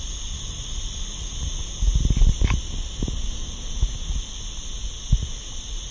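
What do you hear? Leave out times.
Handling rumble and scattered soft knocks from a handheld action camera as its carrier walks, over a steady high-pitched hiss.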